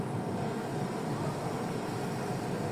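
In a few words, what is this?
ship machinery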